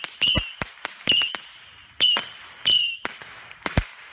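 Saturn missile firework battery firing shot after shot, each a sharp launch pop followed by a short, high whistle. A heavier final pop comes about four seconds in, and then the volley stops.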